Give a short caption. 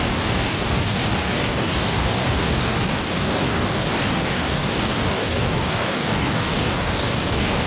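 Large waterfall plunging into its pool: a steady, loud rush of falling water.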